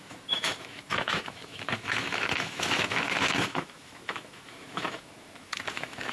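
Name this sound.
packaging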